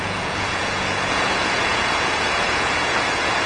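Steady, even rushing noise of outdoor ambience, with no tone, rhythm or distinct events.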